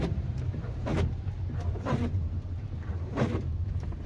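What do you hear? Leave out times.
Car engine and tyres on a wet road heard from inside the cabin, the engine pitch rising and falling as the car speeds up and eases off.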